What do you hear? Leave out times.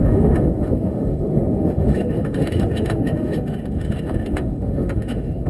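Wind rumbling and buffeting on an action camera's microphone out on open water, a steady low noise with scattered light ticks.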